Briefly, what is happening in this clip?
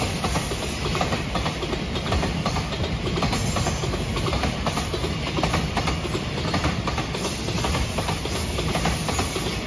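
A freight train approaches and passes close by, its electric locomotive leading a long string of Koki 104 container flat wagons. The wheels clatter over the rail joints in a fast, steady rhythm.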